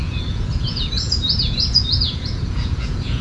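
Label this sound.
bird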